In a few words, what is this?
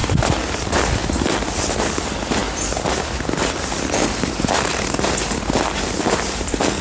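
footsteps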